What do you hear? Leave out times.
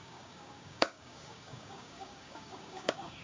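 Cleaver chopping raw duck on a round wooden chopping block.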